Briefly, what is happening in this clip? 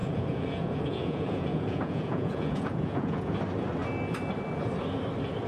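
Tram running along its track, heard from inside the cab.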